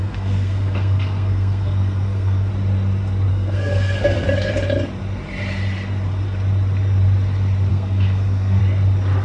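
A steady low hum runs throughout, with a brief pitched sound about three and a half seconds in.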